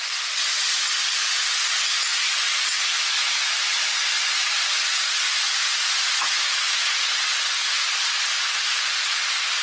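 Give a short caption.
Red chilli sauce poured into a hot non-stick frying pan, sizzling hard as it bubbles.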